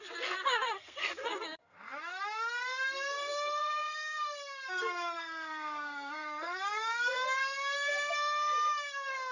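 Voices for about two seconds, then a police car siren winds up into a steady wail, dips and rises again, and cuts off suddenly near the end.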